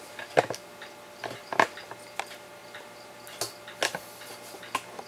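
Light clicks and taps at irregular intervals, about a dozen in all, from a camera and its mount being handled as the camera is lowered and re-aimed.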